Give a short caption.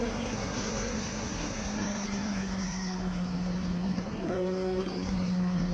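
Yamaha XJR1300's air-cooled inline-four engine under way, heard from the bike, with wind rushing over the microphone.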